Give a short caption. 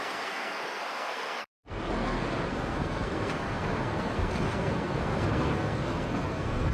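Wind buffeting the microphone over the wash of sea waves on a rocky shore.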